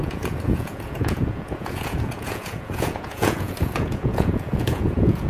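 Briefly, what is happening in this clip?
Foil-lined bubble wrap and paper wrapping being peeled off and crumpled by hand, crinkling and crackling irregularly.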